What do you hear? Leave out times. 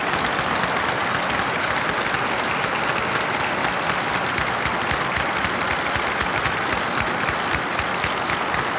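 An audience applauding: dense, sustained clapping at an even level.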